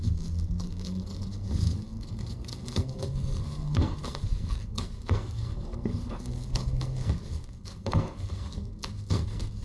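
Plastic stretch wrap on a wheel crinkling and tearing as it is pulled and cut open, with three sharp louder snaps about three and a half, five and eight seconds in.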